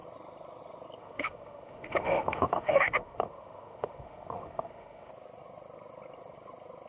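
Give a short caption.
Muffled underwater sound heard through a camera housing.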